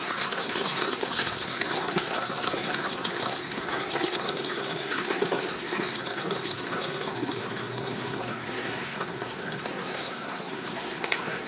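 Water splashing and trickling steadily from a pipe outlet into a koi pond's plant filter. A faint low hum comes in about halfway, and there is a single click near the end.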